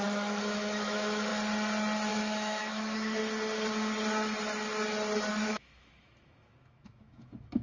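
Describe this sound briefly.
Random orbital sander spinning up with a rising whine, running steadily on a plywood drawer box.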